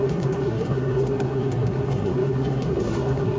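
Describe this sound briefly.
Jet airliner's engines heard from inside the cabin during the landing rollout.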